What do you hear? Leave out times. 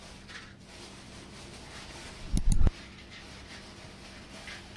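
A match struck on a matchbox.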